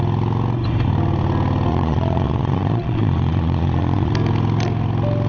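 Motorcycle engine running steadily at an even pace while the bike is ridden, picked up by a camera mounted on its handlebars.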